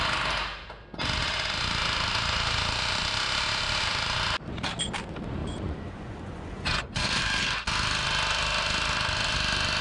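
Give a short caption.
Chicago Pneumatic CP717 air hammer driving a sharp chisel into the steel rivet heads on a truck frame, cutting the rivets off. It goes in several long runs of rapid hammering, with short pauses and a few quick bursts in between.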